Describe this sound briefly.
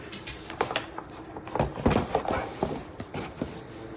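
Irregular knocks, clicks and clatters of kitchen things being handled at a countertop, some single and some in quick runs.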